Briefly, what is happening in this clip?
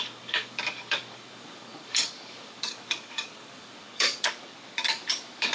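Irregular sharp clicks and taps, some in quick runs of two or three, as hands work the plastic tubing and push-connect fittings of a high-pressure air compressor's water and air lines.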